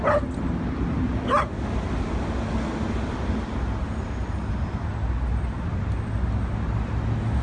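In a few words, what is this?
dog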